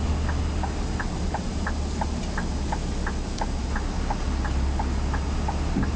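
Turn-signal indicator ticking evenly about three times a second over the steady low drone of a Scania R500's V8 diesel engine, heard inside the truck cab.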